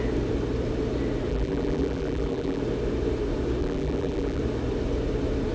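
Steady low hum and hiss of background room noise, even throughout, with no clicks or handling sounds standing out.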